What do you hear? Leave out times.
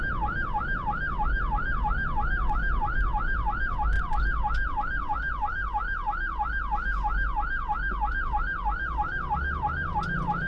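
Fire engine siren heard from inside the cab.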